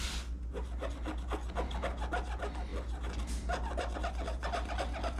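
Quick, repeated scratchy rubbing on an LCD's glass as old polarizer film and adhesive residue, softened with Goo Gone, are scrubbed off.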